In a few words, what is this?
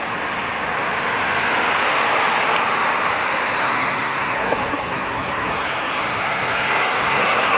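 road traffic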